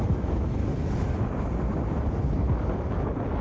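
Wind buffeting the microphone on a moving boat: a steady, loud, low rumbling rush with small irregular thumps.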